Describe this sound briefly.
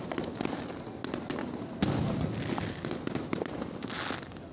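Aerial fireworks bursting in quick succession: a steady run of bangs and crackles.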